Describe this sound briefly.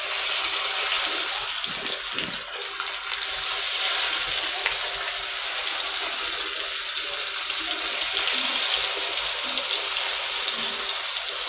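Pomfret steaks shallow-frying in oil on a dosa tawa, sizzling steadily.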